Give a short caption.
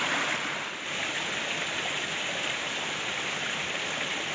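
Hot oil sizzling steadily in a pan as food fries, with a few sharp pops.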